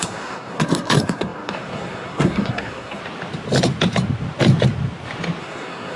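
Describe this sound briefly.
A series of sharp knocks and clicks, like gear being handled.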